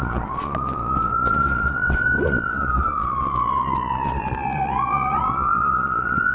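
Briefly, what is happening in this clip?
Emergency vehicle siren in a slow wail.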